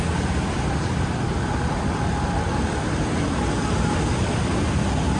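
Steady rumble of nearby road traffic, with no clear single event.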